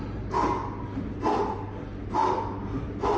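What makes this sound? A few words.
breathing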